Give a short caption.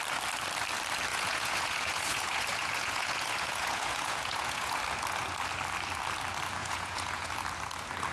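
Audience applauding.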